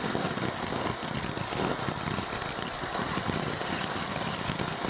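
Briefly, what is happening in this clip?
Black Cat Afterglow low-noise firework fountain burning: a steady spraying hiss laced with rapid crackling.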